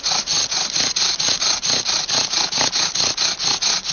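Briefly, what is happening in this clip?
Bow drill: a wooden spindle driven back and forth by a bow strung with tent guy-line cord, grinding into a piece of bark in a fast, steady rhythm of strokes to make a friction ember.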